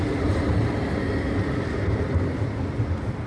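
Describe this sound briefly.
A red low-floor light rail tram running past close by: a steady rumble of wheels on rail with a faint steady electric hum over it.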